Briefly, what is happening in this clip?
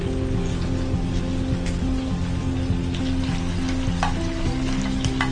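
Beef and chicken sizzling as they fry in a non-stick divided hot pot, stirred and turned with tongs. Now and then there is a light click of the tongs against the pot.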